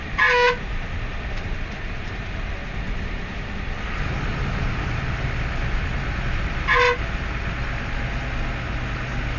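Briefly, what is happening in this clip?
Bus engine and road noise heard from the driver's cabin, the engine's low hum dropping away and returning a few times.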